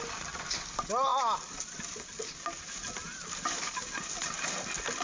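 A ploughman gives one short shout to his pair of bullocks about half a second in, over a steady scraping and crackling as the wooden plough drags through dry soil. A single sharp tap comes near the middle.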